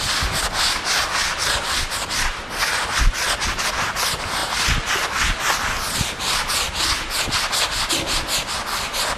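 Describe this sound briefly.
Blackboard eraser wiping chalk off a chalkboard in rapid back-and-forth strokes, a steady dry scrubbing.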